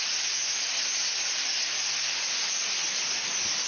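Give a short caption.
A large flock of small birds in the trees all calling at once: a dense, steady, high-pitched chatter of countless overlapping calls.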